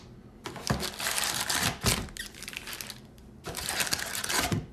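Foil-wrapped baseball card jumbo packs rustling and crinkling as they are handled and moved, with light clicks and taps. The sound comes in stretches with short pauses between.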